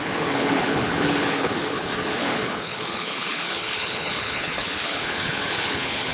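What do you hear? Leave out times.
Turret lathe running and cutting metal.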